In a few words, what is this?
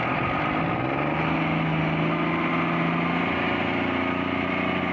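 truck engine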